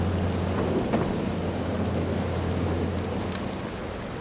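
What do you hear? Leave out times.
Waves and wind noise on the microphone.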